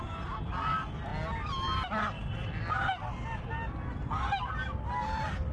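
A flock of domestic geese honking, with many short calls overlapping one after another over a steady low background noise.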